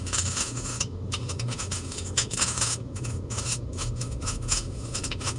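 Silver chain and metal tweezers clinking and scraping against a small stainless steel pot as the chain is swished through hot sulfur blackening solution, with irregular clinks throughout. A steady low hum runs underneath.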